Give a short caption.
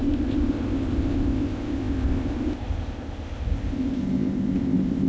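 Traffic noise and wind on a bike rider's camera in wet city streets.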